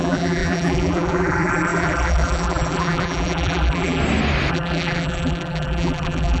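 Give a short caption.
An engine running steadily.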